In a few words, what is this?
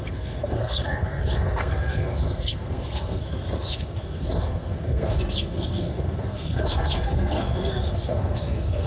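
bird chicks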